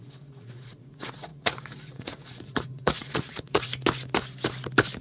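A deck of tarot cards being shuffled by hand: a run of quick, soft card flicks and slaps that grows busier and louder about halfway through.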